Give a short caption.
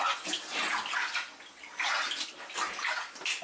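Hands swishing and squeezing soaked knit fabric in water in a stainless steel sink.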